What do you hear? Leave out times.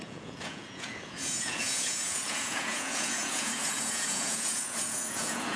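An SNCF electric locomotive passing close by, its wheels knocking over rail joints and points.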